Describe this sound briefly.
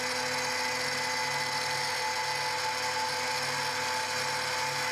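CNC machining-centre spindle running steadily as its carving bit cuts into a marble slab under coolant water: a constant whine over a hiss of cutting.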